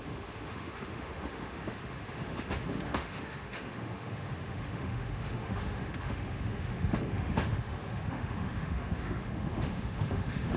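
Train rolling past on the tracks: a steady low rumble, with the sharp clacks of wheels going over rail joints at uneven intervals.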